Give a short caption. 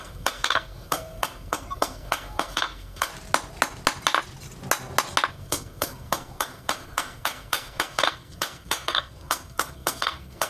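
Hand hammer striking red-hot steel on a small steel post anvil, forging a prong of a multi-hook fishing tool.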